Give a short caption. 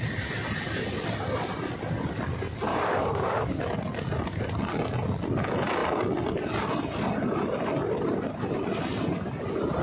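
Motorcycle riding at speed: wind buffeting the phone's microphone over the engine and tyre noise, a steady rushing noise that swells and dips.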